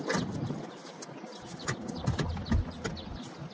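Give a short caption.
A handful of sharp, separate clicks and knocks from hands working the metal parts of a rooftop RV air conditioner.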